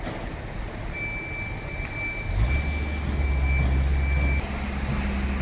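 Construction-site machinery: a heavy engine starts running about two and a half seconds in as a low steady drone, while a high-pitched warning tone sounds for about three seconds over the general site noise.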